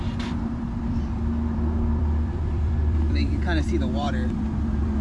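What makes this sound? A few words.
spray bottle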